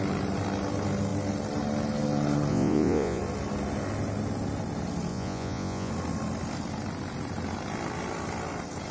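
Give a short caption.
Backpack brush cutter with a Honda GX four-stroke engine running at high revs while its nylon line cuts grass.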